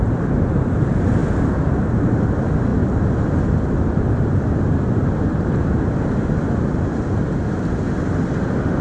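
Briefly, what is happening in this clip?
Steady, muffled rush of ocean surf and water lapping at the surface, with wind noise on the microphone.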